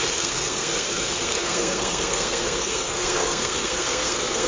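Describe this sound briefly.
Slices of firm tofu sizzling in hot sesame oil in a skillet.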